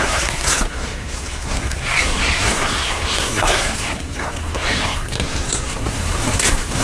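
Spinning reel being cranked as a hooked pike is played to the bank, the fish thrashing and splashing at the surface, loudest near the end. Low wind rumble on the microphone underneath.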